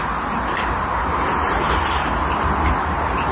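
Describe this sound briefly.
Crickets chirping faintly in a steady high-pitched trill, with a few light clicks of chopsticks against a metal pot.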